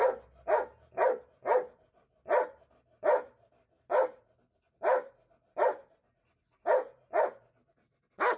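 Belgian Malinois barking repeatedly, about a dozen loud single barks at an uneven pace of roughly one a second, some in quick pairs or threes.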